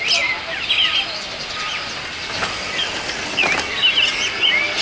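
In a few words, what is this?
birds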